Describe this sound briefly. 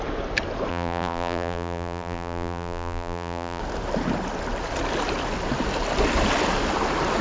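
Small waves washing against jetty rocks, a steady surf wash, with wind on the microphone.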